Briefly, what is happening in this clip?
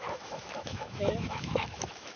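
Several dogs panting hard close by, worn out from running the trail.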